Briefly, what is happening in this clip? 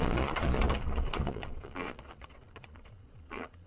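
Car crash.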